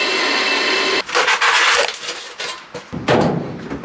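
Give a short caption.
Knocks, clanks and scraping of sheet-metal humidifier and duct parts being handled and fitted.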